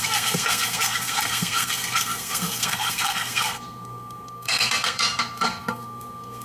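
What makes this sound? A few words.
spatula stirring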